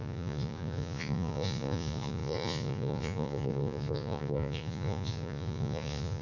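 A person drinking from a plastic cup, with gulps, small wet mouth sounds and clicks scattered through, over a steady low hum.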